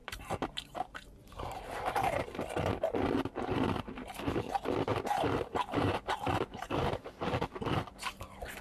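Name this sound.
ice chewing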